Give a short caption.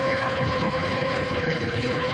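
Electric motor and propeller of an Ultrix 600 RC plane whining in flight at a steady, slightly wavering pitch.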